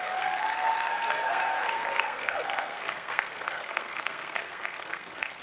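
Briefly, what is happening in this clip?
Audience applauding.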